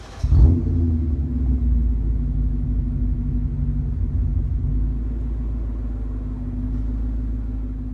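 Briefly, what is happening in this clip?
BMW E39 M5's 4.9-litre V8 starting.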